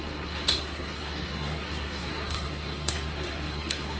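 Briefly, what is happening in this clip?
Wet eating sounds of people biting and sucking ripe mango slices.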